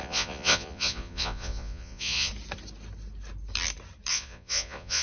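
Ratchet wrench clicking in short quick strokes, about three a second, as a socket drives the oil filter cap home on a 250 cc ATV engine's crankcase.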